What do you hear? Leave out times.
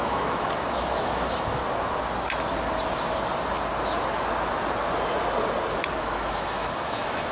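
Steady outdoor background noise, with faint high chirps now and then and four sharp clicks spread through it.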